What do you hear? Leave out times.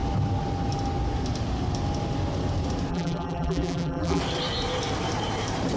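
Tram running along street track, heard from on board.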